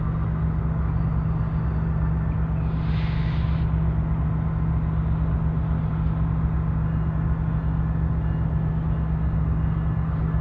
Alyth - Bonnybrook - Manchester, Calgary, AB, Canada - Train tracks 2